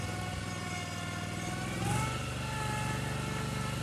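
Cub Cadet lawn tractor's engine running as it drives, with a thin whine over the engine note. About halfway through the engine note rises a little and holds there.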